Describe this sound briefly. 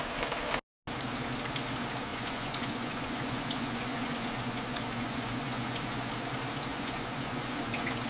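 Steady rain ambience: rain falling on windows as an even, continuous wash.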